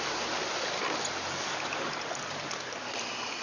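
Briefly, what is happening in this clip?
Sea water washing and splashing against the side of a small boat.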